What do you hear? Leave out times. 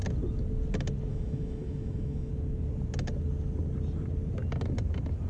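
A boat's motor running steadily as the boat moves.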